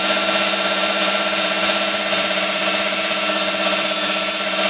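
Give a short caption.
Bench belt sander running while a small wooden block is sanded against its belt: a steady motor hum under a loud grinding hiss.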